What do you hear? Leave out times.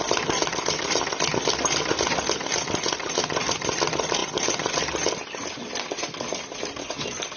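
Sewing machine stitching fast during freehand satin-stitch embroidery: a dense, even run of rapid needle strokes.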